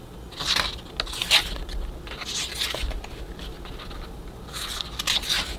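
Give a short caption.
Pages of a photobook being turned and smoothed by hand.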